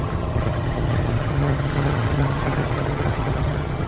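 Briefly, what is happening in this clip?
Motorcycle engine running at road speed under steady wind rush, heard from the rider's seat.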